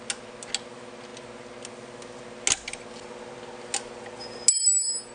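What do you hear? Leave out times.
Metal tools clinking while the starter generator belt of a gas EZGO TXT golf cart is being tightened: a few sharp clicks.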